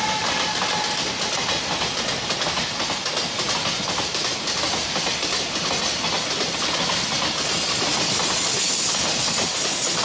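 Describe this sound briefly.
A JR Freight container train passing close by, headed by an EF210 electric locomotive.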